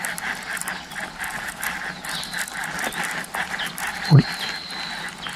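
A fishing reel is being cranked with a faint, fine ticking while a hooked bass is played on a bent rod. There is one short, low thump about four seconds in.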